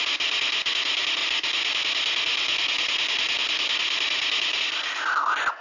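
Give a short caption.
Spirit box (radio sweep device) scanning through radio frequencies: loud hissing static broken by rapid clicks as it steps from station to station.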